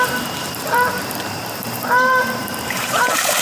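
A goose honking, four short calls, the third a little longer, with a short burst of clicking, splashy noise near the end.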